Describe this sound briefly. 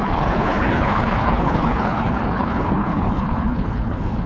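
City road traffic: a steady wash of passing cars and engines.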